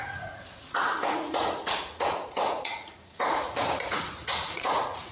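Eating sounds close up: a run of short taps and clicks, about two or three a second, from hands, food and plates during a meal of fried catfish and rice eaten by hand, with one brief dish-like ping.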